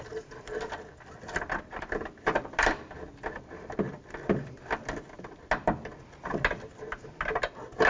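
Exterior side mirror assembly and its wiring cable being handled and slid free of a truck door: irregular small clicks, taps and rustles, with one sharper knock about three seconds in.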